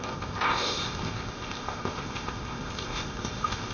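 Metal cooking tongs set down with one sharp clack about half a second in, followed by a brief ring. A low steady hum runs underneath.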